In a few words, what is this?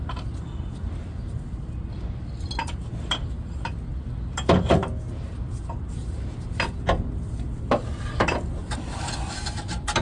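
hand tools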